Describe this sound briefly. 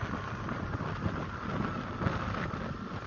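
Gearless motor scooter being ridden along a road: the engine running under steady wind rush on the microphone.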